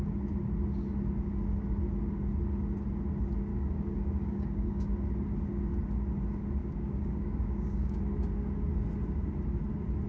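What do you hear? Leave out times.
Cabin noise of a Boeing 737 MAX 8 taxiing with its CFM LEAP-1B engines at idle: a steady low engine hum over a rumble.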